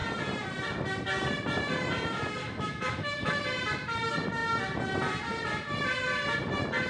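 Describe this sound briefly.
A tour bus's basuri multi-tone telolet horn playing a fast tune of shifting horn notes over engine and traffic rumble.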